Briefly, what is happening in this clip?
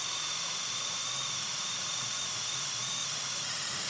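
Kobalt brushless hammer drill boring a 1-1/8-inch spade bit into a thick wooden block: a steady high motor whine over the rasp of the cutting wood.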